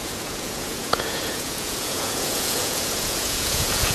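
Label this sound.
outdoor ambience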